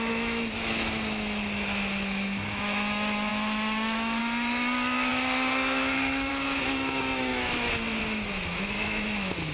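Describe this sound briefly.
Kawasaki Z1000's inline-four engine, heard onboard at speed on a race track, pulling up through the revs with brief dips at gear changes.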